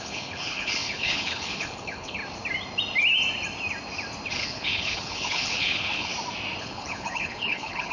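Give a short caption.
A chorus of wild birds calling and chirping.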